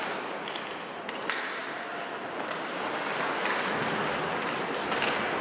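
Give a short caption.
Ice hockey play in a rink: skates scraping and carving on the ice over steady hall noise, with several sharp clacks of sticks and puck.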